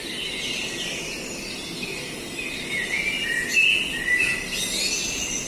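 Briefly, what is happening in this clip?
Recorded birdsong, many short chirps and calls, playing from a nature video through the interactive flat panel's speakers, with a few light taps.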